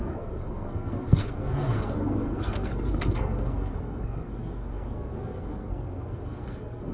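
A few clicks and knocks of metal parts being handled as a gas hose and its fitting are worked into a stainless-steel grill frame, the sharpest click about one and a half seconds in, over a steady low outdoor rumble.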